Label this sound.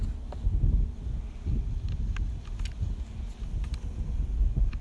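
wind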